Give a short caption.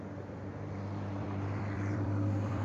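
Freight train of boxcars rolling through a curve, with a steady rumble of wheels on rails.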